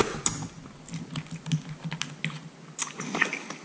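Close-up eating sounds: scattered small clicks and wet smacks of lips and teeth as meat is picked and sucked off the bones of a cooked rabbit's head, with one louder smack at the start.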